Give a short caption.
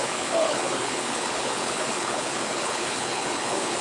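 Steady rushing machine noise, with no rhythm or strokes, typical of the electron microscope's vacuum pump running while the sample chamber is pumped down.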